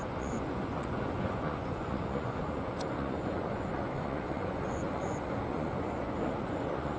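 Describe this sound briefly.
Steady low outdoor rumble at an even level throughout, with a few faint clicks.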